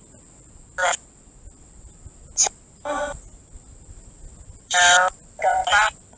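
Spirit box app on a phone sweeping through radio stations: short, chopped fragments of voices about a second or two apart, with a sharp click in between, over low hiss and a steady high-pitched tone.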